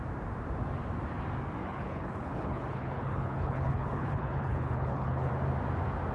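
A steady low mechanical hum under outdoor background noise.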